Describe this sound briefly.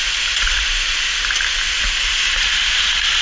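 Wind buffeting an action-camera microphone as an uneven low rumble, under a steady hiss, with a few faint clicks.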